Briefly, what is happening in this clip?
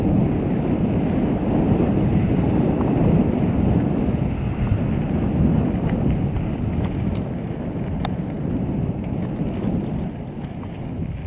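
Wind buffeting the microphone of a camera on a moving mountain bike, with the tyres rolling and rattling over a dirt trail.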